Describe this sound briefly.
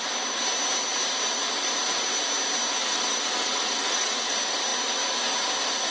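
RC model jet turbine engine running at high speed: a loud, steady rush with a high whine that climbs in pitch in two steps.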